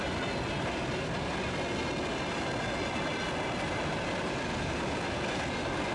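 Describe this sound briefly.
Freight wagons rolling past at speed: a steady loud rumble of steel wheels on the rails, with some clattering over the track. A steady high-pitched whine sits over the top.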